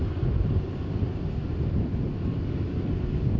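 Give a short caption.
Diesel locomotives of an approaching freight train, led by Norfolk Southern GE unit 9313, running with a steady low engine hum that grows louder as they draw near and pass.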